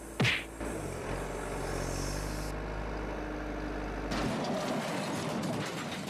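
Truck engine idling, with a very loud, short high-pitched sound about half a second in. From about four and a half seconds in, the engine gives way to a rough crackling noise full of small ticks.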